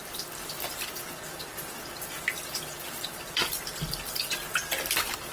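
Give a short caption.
A thin stream of tap water from a faucet hose drips and splashes onto a wooden cutting board and over wet squid, with scattered small clicks and wet handling noises.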